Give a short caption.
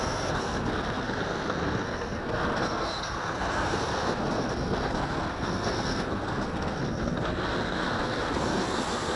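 Wind rushing over the onboard camera of a model glider in flight: a steady, loud roar of air noise, with faint high whistles that drift up and down in pitch.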